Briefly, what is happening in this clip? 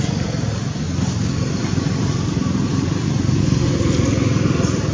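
Steady outdoor background noise with a low rumble, like distant traffic or wind.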